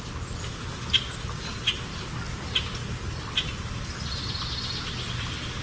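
Steady rain with a low rumble underneath, and a bird chirping in short calls about once a second.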